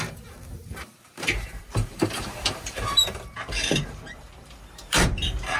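JCB 3DX backhoe loader working mud: irregular scrapes, thuds and clanks of the bucket and soil, the loudest about four and a half seconds in, over the low steady running of its diesel engine.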